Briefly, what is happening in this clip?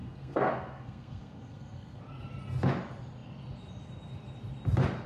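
A kitchen knife cutting down through a raw potato onto a plastic chopping board.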